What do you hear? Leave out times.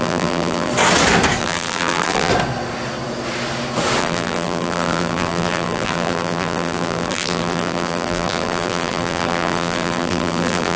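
Frigidaire FHWC253WB2 wall air conditioner's metal chassis being slid out of its steel wall sleeve.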